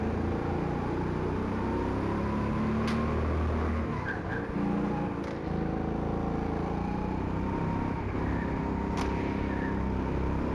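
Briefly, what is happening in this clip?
Onboard sound of a Rimo Evo 5 rental go-kart's 200cc Honda single-cylinder four-stroke engine running hard. Its pitch rises and falls repeatedly as it accelerates and slows through the corners, the tyres squeal briefly in several corners, and there are a few sharp knocks.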